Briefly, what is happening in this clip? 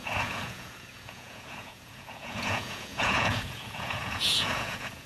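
Handling noise from a jacket sleeve and hand brushing against the camera microphone: a series of irregular rustling scrapes and bumps.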